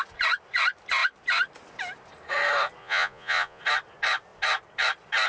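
Turkey yelping: a long, evenly spaced run of short calls, nearly three a second, with one longer, louder call about two and a half seconds in.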